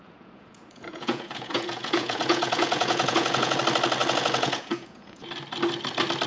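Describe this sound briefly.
Domestic sewing machine stitching through cloth, topstitching a folded fabric strip with a fast, even run of stitches.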